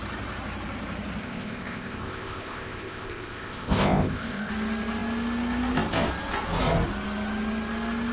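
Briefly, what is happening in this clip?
Motorised Bruder toy tow truck: a steady low pulsing hum.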